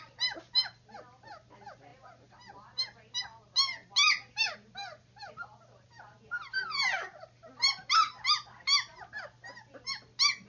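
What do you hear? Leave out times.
A litter of 16-day-old Great Dane puppies whining and squealing: many short, high cries overlapping, louder in clusters.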